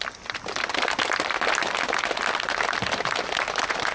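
Audience applauding, the clapping building up about half a second in and running on as a dense, even patter of many hands.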